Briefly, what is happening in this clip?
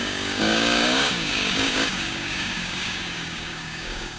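Dirt bike engine heard on board from the rider's helmet, revving up and down as the bike accelerates and shifts across the field.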